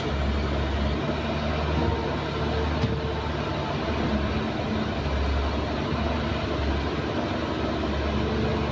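Kobelco SK200 hydraulic excavator's diesel engine running under load as the arm digs into soil, a steady low hum that swells and eases every few seconds.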